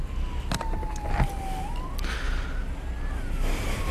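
Emergency vehicle siren wailing, its pitch sliding slowly down, rising for a couple of seconds, then sliding down again. Under it runs a steady low rumble, with a few sharp clicks in the first couple of seconds.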